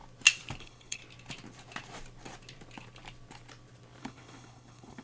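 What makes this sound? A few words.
box cutter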